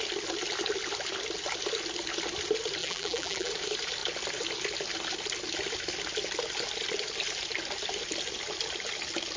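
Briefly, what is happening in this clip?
Small rock-garden waterfall trickling and splashing over mossy stone ledges into a shallow pool.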